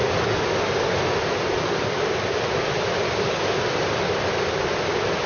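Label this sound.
sea surf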